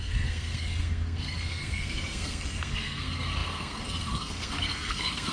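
Traxxas E-Maxx 3906 electric RC monster truck driving, with the whine of its 775 motor and its all-steel transmission: idler gears and steel spur making a racket. The gear whine wavers up and down in pitch with the throttle over a steady low hum.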